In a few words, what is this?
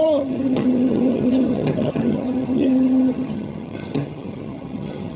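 basketball game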